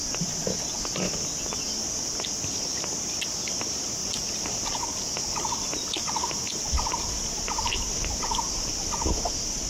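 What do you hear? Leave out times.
A steady high-pitched insect chorus.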